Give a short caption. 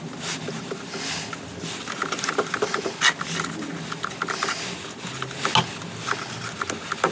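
Paintbrush dragging and dabbing thick white paint across a canvas board.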